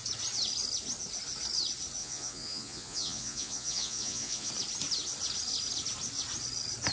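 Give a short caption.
Insects trilling.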